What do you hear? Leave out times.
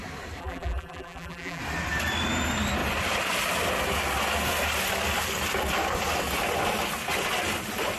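Heavy diesel earthmoving machinery running steadily.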